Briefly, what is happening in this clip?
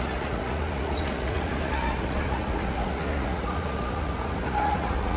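Steady rumble of heavy diesel demolition machinery, including an articulated dump truck, with a few faint, brief high squeaks.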